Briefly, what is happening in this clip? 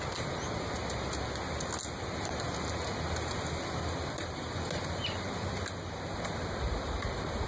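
A young kookaburra knocking a snail against a hard edge: sharp, irregular clicks and knocks of the shell being struck and cracked, over a faint steady hiss.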